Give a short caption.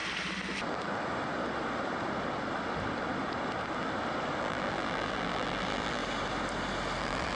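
Footsteps splashing through shallow floodwater.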